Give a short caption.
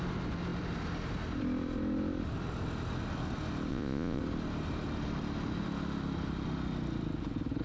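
Dirt bike engine running while riding, its pitch climbing and dropping again and again as it accelerates, changes gear and eases off.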